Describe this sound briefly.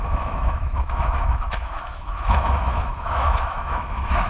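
Gale-force wind buffeting the microphone with a heavy low rumble and a steady, higher whine, broken by scattered knocks and scrapes from handling gear on deck.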